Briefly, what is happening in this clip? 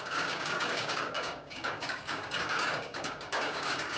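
Heavy rain falling on the roof of a wooden goat shed, heard from inside as a steady, dense patter.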